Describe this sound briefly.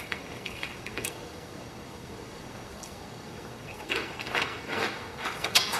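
Close-up crunching of a crisp tortilla chip being chewed.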